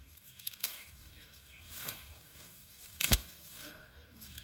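Purple basil stems snapping and leaves rustling as sprigs are plucked by hand: a few short snaps, the loudest about three seconds in.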